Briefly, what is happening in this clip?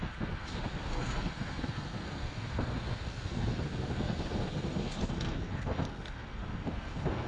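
Wind rushing over a GoPro's microphone on a road bike ridden at about 25 to 28 mph, a loud, steady rumble.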